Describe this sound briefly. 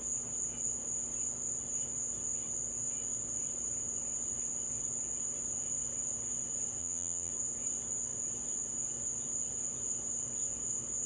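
A chorus of night insects trilling: a steady, high-pitched pulsing drone that never lets up, with no thunder.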